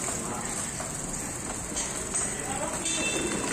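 A toddler's tricycle rolling over paving stones, its small wheels rattling, with a few light knocks about two and three seconds in as it bumps over the joints.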